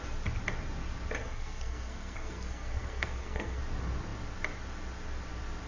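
Computer mouse buttons and keyboard keys clicking now and then: a handful of short, sharp clicks at irregular intervals over a low steady hum.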